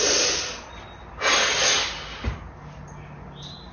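A woman breathing hard with exertion during a weighted exercise: two forceful exhalations about a second and a half apart, then a short thump.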